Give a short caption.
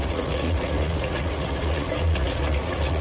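Chicken wing tips simmering in a thick sauce: steady quiet bubbling with small scattered pops over a low hum.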